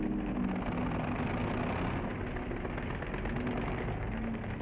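Demolition derby truck engines running loud, with a rapid crackling exhaust and a few short revs.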